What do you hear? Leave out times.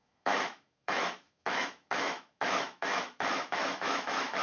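Electric hand-blender chopper with two tiers of blades, blending chicken breast, onion, bread and egg into mince. About ten short pulses come closer and closer together.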